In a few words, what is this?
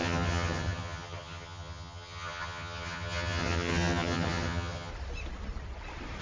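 ocean waves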